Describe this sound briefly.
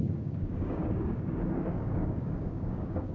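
Thunder.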